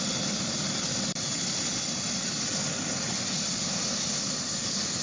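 Bell 407 helicopter running on the ground with its main rotor turning: a steady high turbine whine over loud rotor and engine noise.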